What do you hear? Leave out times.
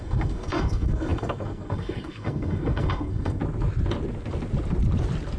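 Wind buffeting the microphone, a gusty low rumble rising and falling, with scattered sharp clicks and knocks from handling a fishing rod and spinning reel.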